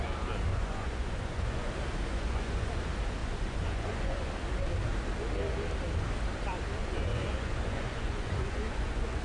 Scarborough District, UK - Motorcycle Road Racing 2016 ... Gold Cup ...
Super lightweights ... 650cc practice ... Mere Hairpin ... Oliver's Mount ... Scarborough ... open lavaliers clipped to base ball cap ...